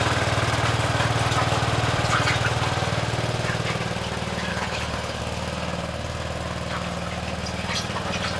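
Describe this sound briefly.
Small garden-tractor engine running steadily under load as it drives a homemade screw-drive vehicle forward over dirt, with a few sharp knocks from the drive.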